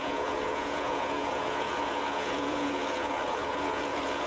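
ATR 72 twin-turboprop airliner's engines and propellers running on approach: a steady hum with several held tones over a rushing hiss.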